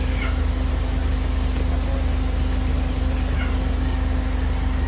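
A steady low hum with a faint steady higher tone running under it, and faint high chirping recurring every second or so.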